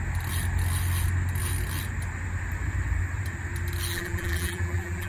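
Fishing reel being worked on a feeder rod, giving irregular small clicks and a scraping mechanical sound, over a steady low rumble.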